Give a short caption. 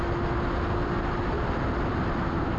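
Yamaha FZ6 inline-four engine running at steady highway cruising speed.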